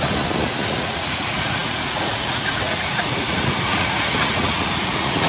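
Steady rolling noise of a long Canadian Pacific freight train, loaded lumber flatcars and tank cars, passing by.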